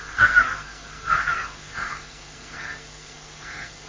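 A bird calling repeatedly outdoors: about five short calls roughly a second apart. The first is the loudest and the rest grow fainter.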